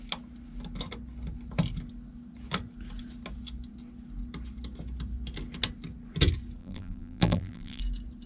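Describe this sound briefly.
Scattered small clicks, taps and rattles of an old 15-amp duplex receptacle being handled and worked out of its wall box, its wires and mounting strap knocking against the box.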